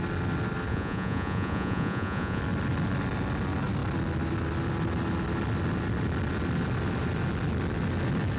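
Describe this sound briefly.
Suzuki GSX-R motorcycle ridden at speed on a highway, its engine note rising and falling under heavy wind rush.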